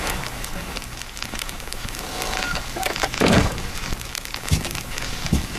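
A tall glass-panelled door swinging shut with a single sharp thunk about halfway through, followed by a few fainter knocks.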